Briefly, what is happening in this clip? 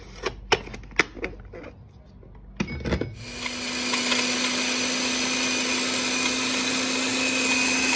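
Electric food chopper chopping onion and garlic: a few clicks and knocks as it is handled.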